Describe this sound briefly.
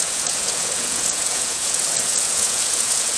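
Heavy rain pouring onto asphalt pavement: a steady hiss with scattered sharp ticks of individual drops.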